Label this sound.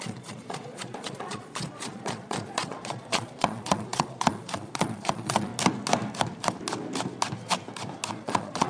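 mixing utensil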